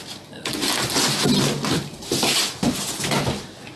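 Irregular rustling and scraping of packaging with a few dull knocks, as a part that is stuck in its box is worked loose by hand.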